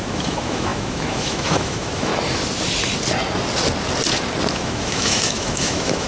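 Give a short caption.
Handling noise of a ridgeline cord being pulled out and wrapped around a tree trunk: soft rustling with scattered small clicks and knocks.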